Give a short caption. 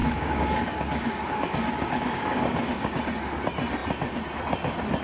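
Shatabdi Express LHB coaches passing at speed, their wheels clattering rapidly over the rail joints.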